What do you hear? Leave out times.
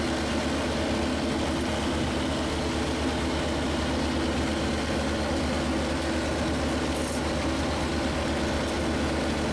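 Trailer-mounted industrial vacuum loader running steadily: a loud engine and blower drone with air rushing through the suction hose.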